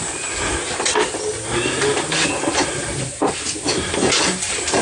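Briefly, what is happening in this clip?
Scattered knocks, taps and rubbing of bamboo at irregular intervals.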